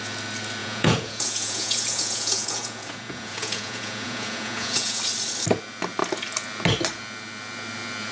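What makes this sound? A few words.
kitchen tap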